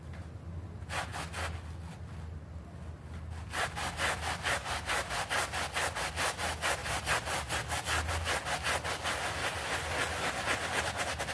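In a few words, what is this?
scrub brush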